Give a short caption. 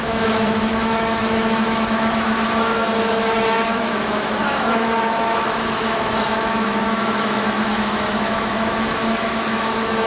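Large Tadano mobile crane running at work.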